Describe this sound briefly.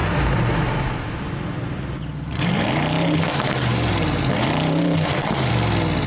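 Mercedes-AMG G63's twin-turbo V8 through catless downpipes and a valved performance catback.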